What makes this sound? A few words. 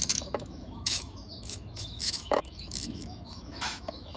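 ratchet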